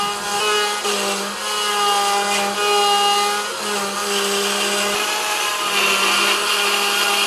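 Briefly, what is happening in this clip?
CNC router spindle running steadily while a tiny end mill cuts fret slots into a wooden guitar neck, with a steady whine and a cutting hiss.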